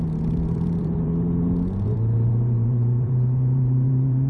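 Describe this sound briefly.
Audi S3 8V's turbocharged four-cylinder engine, exhaust resonator deleted, heard from inside the cabin in efficiency mode as the car accelerates up a motorway slip road.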